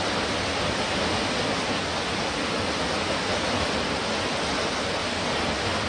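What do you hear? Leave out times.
Mountain waterfall and stream rushing steadily.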